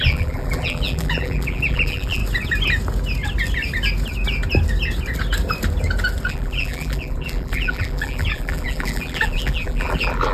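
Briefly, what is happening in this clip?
A flock of young mixed-breed pullets peeping and chirping without a break, many short high calls overlapping, over a low steady hum.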